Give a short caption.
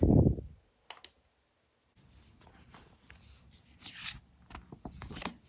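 Packaging being handled.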